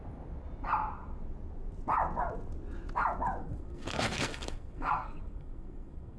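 A dog barking, about five short barks roughly a second apart. A newspaper's pages crackle briefly about four seconds in.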